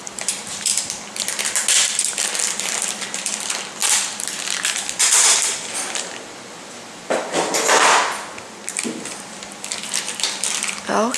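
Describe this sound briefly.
Clear plastic bag crinkling and rustling in short irregular bursts as it is handled and opened, with small plastic parts rattling inside.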